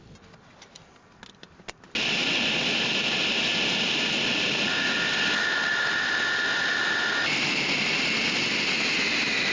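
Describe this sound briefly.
MiG-31 jet engine noise that changes abruptly several times: steady noise with high whining tones.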